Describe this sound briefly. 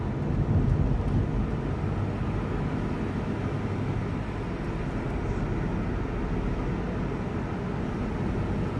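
A car being driven.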